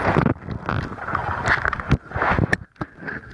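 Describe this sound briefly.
Handling noise from an octopus gripping and rubbing its arms over a submerged Panasonic Lumix FT3 waterproof camera, heard muffled through the camera's own microphone. Irregular scrapes, clicks and knocks sit over a steady hiss, with a couple of sudden brief dropouts.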